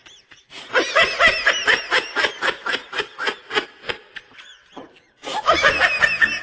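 A person laughing in quick repeated ha-ha bursts, about four or five a second, in two runs with a pause of about a second between them.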